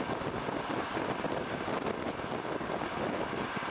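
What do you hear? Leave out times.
Passenger train running at a steady speed, a continuous rumble of wheels on the rails mixed with wind noise on the microphone.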